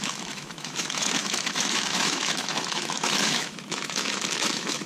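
Clear plastic parts bag crinkling and rustling in the hands as a scooter clutch is unwrapped from it, in irregular spurts.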